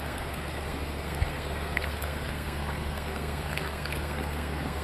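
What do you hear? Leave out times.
A boat's motor humming steadily at low idle, with small knocks and splashes of water around the hull.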